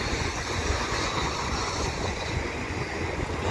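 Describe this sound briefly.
Freight train of enclosed autorack cars rolling past: a steady rumble of wheels on rail.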